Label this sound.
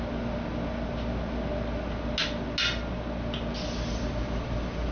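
bicycle wheel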